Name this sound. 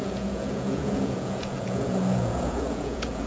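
hum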